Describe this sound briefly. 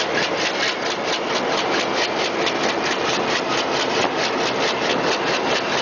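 A passenger train with LHB coaches running at speed, heard from an open carriage door.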